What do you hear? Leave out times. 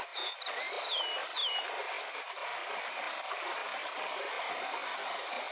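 Stream water rushing steadily over rocks, with small birds chirping now and then.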